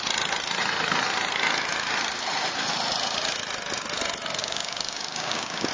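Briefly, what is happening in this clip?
Go-kart engines running as karts drive through a corner.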